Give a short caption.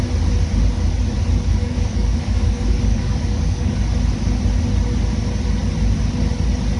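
Twin-turbo SMX ProMod race engine idling steadily on an engine dyno, a deep, even rumble.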